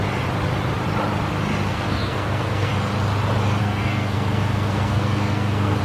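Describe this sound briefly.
Monorail car running along its rail: a steady low mechanical hum over a rumble.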